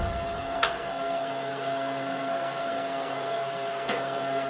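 Icom ID-5100 transceiver's speaker: a short squelch-tail burst as the incoming transmission drops off, then steady hiss and low hum between transmissions. Two sharp clicks come about one second and four seconds in.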